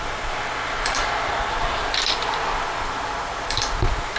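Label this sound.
keyboard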